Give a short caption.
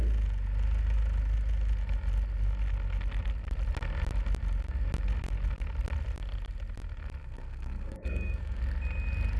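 Snowmobile engine running under way, a loud steady low rumble heaviest in the bass.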